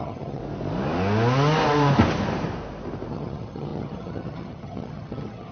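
Two-stroke trials motorcycle engine revving up in a single rising burst, which ends in a sharp knock about two seconds in as the bike hits the obstacle. The engine then runs on more quietly.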